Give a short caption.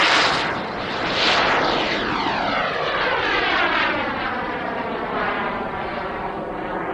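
Radio-controlled Xtreme A.R.F. Vixen jet's Jet Central Mammoth turbine on a flypast.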